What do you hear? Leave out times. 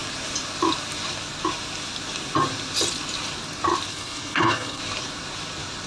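Wooden spoon stirring fried onions and whole spices in hot oil in a stainless steel pot: a faint sizzle under irregular scrapes and knocks of the spoon against the pot, some with a brief metallic ring.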